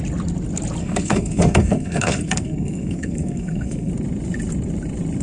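Gill net being hauled by hand into a small fishing boat: a cluster of sharp wet splashes and knocks between about one and two and a half seconds in, the first the loudest, over a steady low rumble.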